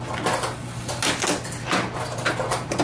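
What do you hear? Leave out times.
Blue packing tape being peeled off the plastic inside an inkjet printer's front chamber and handled, giving irregular crackles and clicks.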